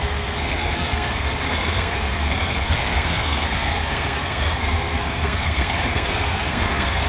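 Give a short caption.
Snowmobile running steadily at trail speed, its engine note holding nearly constant under a heavy low rumble and a haze of track and rushing-air noise.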